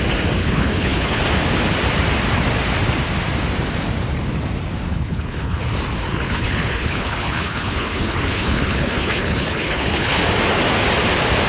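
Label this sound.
ocean waves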